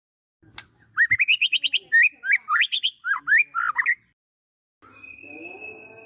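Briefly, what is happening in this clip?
White-rumped shama singing: bursts of fast, sweeping whistled phrases broken by short pauses.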